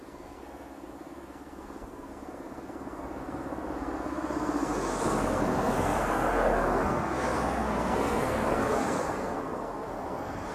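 Steam locomotive hauling a passenger train, working hard. Its exhaust and running noise grow steadily louder as it approaches, are loudest a little past the middle, then ease slightly.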